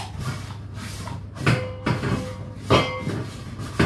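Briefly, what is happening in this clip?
Whirlpool dishwasher running a rinse: water spraying and splashing irregularly inside the tub, with sharp knocks and clinks, over the steady low hum of its pump.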